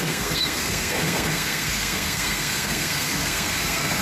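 Steady rushing fan noise of a commercial kitchen, with a low hum underneath; a very brief faint high beep about half a second in.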